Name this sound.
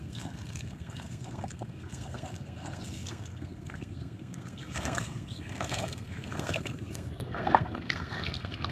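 wading water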